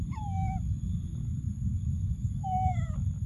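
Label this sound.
monkey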